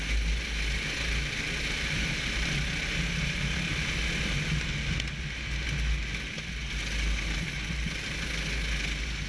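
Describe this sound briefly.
Racing kart's engine running at speed, heard from the driver's seat over a heavy low rumble of wind. The sound eases briefly a few times.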